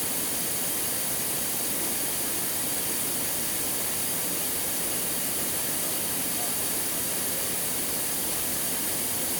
Williams Press, Maidenhead, Windsor and Maidenhead, UK - The sound of the KNITSONIK Stranded Colourwork Sourcebook covers being printed
This is the sound of the covers of the KNITSONIK Stranded Colourwork Sourcebook on the press at Williams Press, Berkshire. The sound was recorded with my EDIROL R-09 sitting underneath the out-tray of a giant Heidelberg Speedmaster.
October 2014